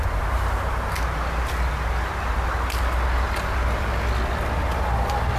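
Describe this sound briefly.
Hand pruning shears snipping thin apricot branches.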